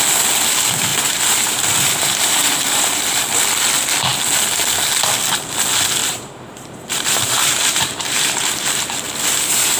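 Thin plastic bag rustling and crinkling as it is pulled off a plastic takeaway bowl, with a few sharp clicks and a short lull a little past halfway.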